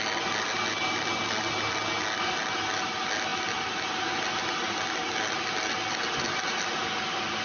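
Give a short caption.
Steady noise with a hum and thin whistling tones from a radio receiver monitoring an FM broadcast transmitter.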